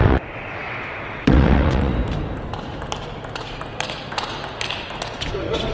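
Table tennis ball bouncing in a series of light, irregular clicks through the second half. Earlier there is a brief loud burst of noise at the start and a sudden loud thump about a second in, the loudest sound.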